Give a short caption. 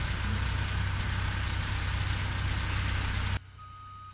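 Caterpillar telehandler's diesel engine running steadily with a heavy low rumble as it lifts a load on its forks.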